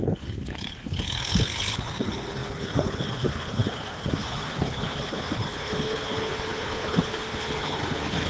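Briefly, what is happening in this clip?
Kubota tractor's diesel engine working under heavy load while stuck wheel-deep in paddy mud.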